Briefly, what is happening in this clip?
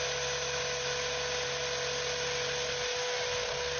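Router motor on a homemade CNC router running at a steady high whine as its bit cuts into plywood. Beneath it, a lower hum from the machine's axis drive starts and stops several times as the cutter moves.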